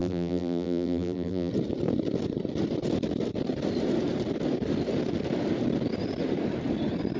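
Steady wind rumble on an outdoor nest microphone, with a few faint, high, short chirps now and then.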